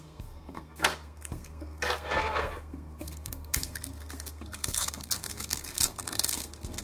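A few sharp clicks from scissors working on a small plastic bottle. From about halfway in, a dense crinkling as the bottle's thin plastic is handled.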